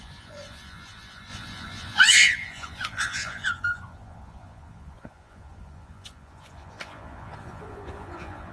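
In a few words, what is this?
bubble gun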